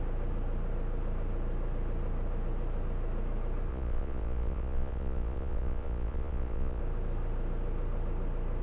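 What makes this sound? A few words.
machinery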